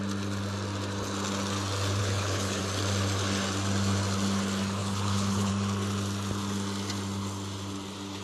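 Greenworks 60-volt CrossoverT electric riding mower mowing over fallen leaves with its blades spinning. It makes a steady electric hum over a rushing whoosh of air and leaves being blown up the chute into the rear leaf bagger.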